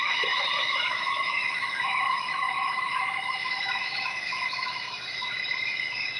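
Crickets chirping in a steady chorus, several pitches sounding at once.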